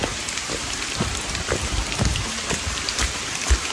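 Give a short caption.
Steady hiss of rain falling on forest foliage, with irregular soft low thumps of footsteps on a wet dirt track.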